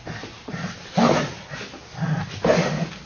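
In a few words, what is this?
dog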